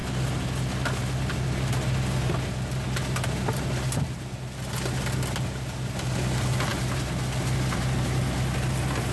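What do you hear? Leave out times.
John Deere 9570 harvest machine running under load, heard from inside its cab.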